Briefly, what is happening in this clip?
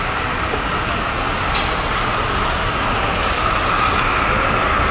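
Steady, low rumbling background noise of a large department store.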